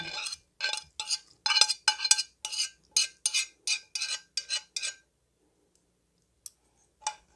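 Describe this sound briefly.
A pot clattering against a ceramic bowl as ramen noodles and broth are tipped into the bowl.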